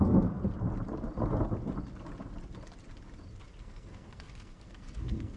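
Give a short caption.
Thunder rumbling low.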